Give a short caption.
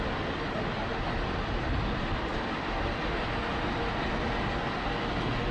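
City street traffic noise: cars passing, with horn-like held tones at times.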